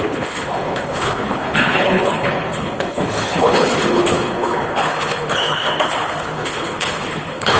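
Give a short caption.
Table tennis rallies: the ball clicking sharply off the paddles and the table in quick back-and-forth exchanges, with a few short high squeaks among the hits.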